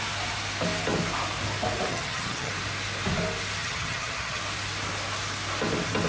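Chicken gizzards and sliced onions sizzling in a cast-iron skillet over a high gas flame while a wooden spoon stirs them. They are being sautéed until the gizzards give up their water, before seasoning.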